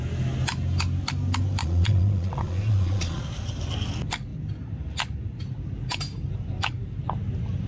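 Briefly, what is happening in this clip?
Hammer striking a steel tool held against the nails of a horseshoe on a horse's hoof: sharp metallic taps in quick runs of two to five, with short pauses between.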